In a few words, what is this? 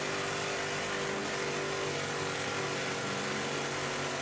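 truck engine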